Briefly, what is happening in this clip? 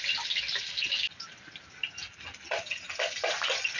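Chopped onions sizzling in hot oil in an aluminium pot, a steady crackling hiss.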